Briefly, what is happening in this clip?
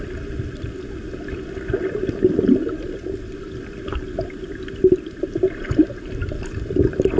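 Muffled underwater water noise from a GoPro Hero 9 held below the surface: a steady low rumble and gurgle.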